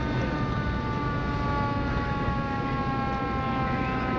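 A siren winding down, its wail falling slowly and steadily in pitch, over a steady low rumble.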